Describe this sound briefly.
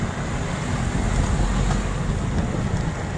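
Wind buffeting the phone's microphone while riding a motorcycle, with the motorcycle's engine and road noise running steadily underneath.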